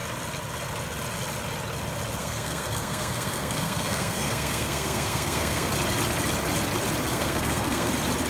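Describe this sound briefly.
Rice combine harvester, a crawler-tracked 4LZ-4.0ZD, with its engine and cutting and threshing machinery running steadily as it harvests paddy.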